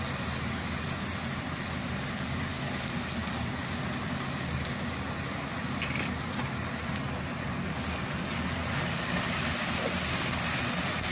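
Onions, green chillies and ginger-garlic paste frying in hot oil in a pan: a steady sizzling hiss over a low steady hum.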